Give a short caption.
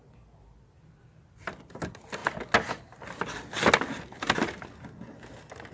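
Knife scraping and cutting at a nopal cactus paddle to peel off its spines and skin.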